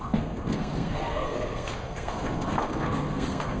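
A bowling ball landing on the lane with a sharp thud about a third of a second in, then rumbling as it rolls down the lane, with a crack of it striking the pins near three seconds in. Bowling-alley din and faint voices underneath.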